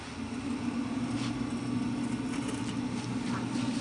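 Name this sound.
pellet smoker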